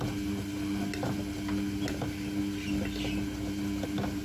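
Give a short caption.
Samsung WFR861 front-loading washing machine tumbling laundry in soapy water: a steady motor hum with water sloshing and scattered light clicks and knocks as the drum turns.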